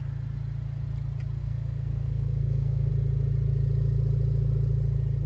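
Exhaust of a Suzuki Swift Sport ZC33S's 1.4-litre turbo four fitted with a Fujitsubo aftermarket muffler, idling with a steady, very deep drone. The drone grows louder about two seconds in, with the microphone right at the tailpipe.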